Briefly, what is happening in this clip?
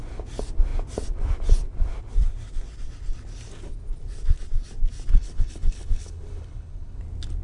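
Foam brush rubbing Resolene acrylic finish in small circles over a dyed leather belt.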